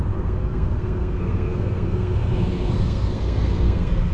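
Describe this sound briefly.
Volvo heavy truck's diesel engine and road noise, heard from inside the cab while driving: a steady low rumble.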